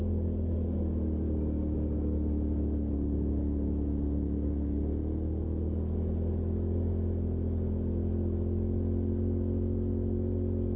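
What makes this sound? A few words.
UTV engine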